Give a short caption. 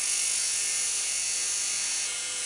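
Electric motor driving an abrasive grinding disc, running with a steady whine.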